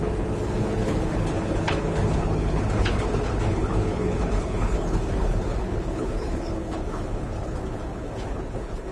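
Steady low running hum of vehicle engines and wheels, heard from inside a car cabin, slowly fading toward the end.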